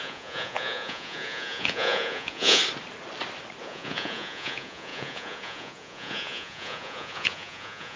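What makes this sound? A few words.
breathing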